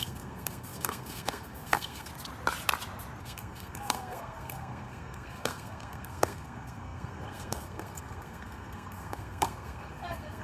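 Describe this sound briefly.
Pickleball paddles hitting the plastic ball in a doubles rally.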